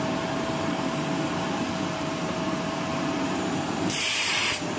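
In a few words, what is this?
vacuum cleaner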